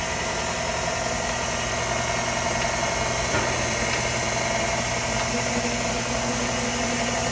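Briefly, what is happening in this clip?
KitchenAid stand mixer motor running with a steady hum, driving a pasta roller attachment as a sheet of dough is fed through the rollers.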